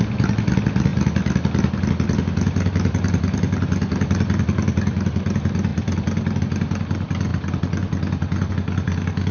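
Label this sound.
engine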